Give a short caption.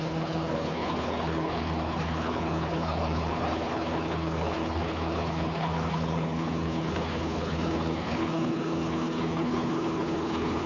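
Piper Cherokee PA-28-180's four-cylinder Lycoming engine and propeller at full takeoff power, heard from inside the cabin. The engine runs steadily with a deep drone through the takeoff roll and climb-out.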